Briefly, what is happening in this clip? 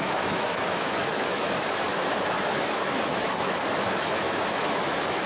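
Steady rush of a creek flowing over rocks.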